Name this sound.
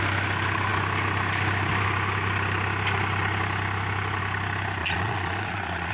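tractor engine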